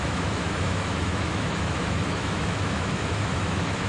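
Steady rushing noise with a low hum under it, during a gap between air traffic control radio transmissions.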